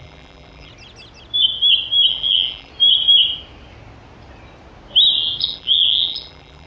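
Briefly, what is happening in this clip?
A songbird singing a long run of short, varied phrases of clear slurred notes and quick trills, with brief pauses between the phrases.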